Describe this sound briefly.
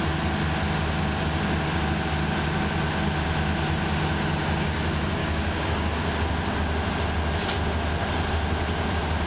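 Diesel locomotive engine running steadily, a low even drone that does not change, heard close by during uncoupling.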